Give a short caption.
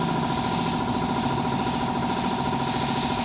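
A small motor running with a steady, unchanging hum and a high hiss.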